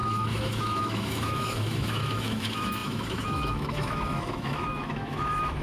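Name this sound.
excavator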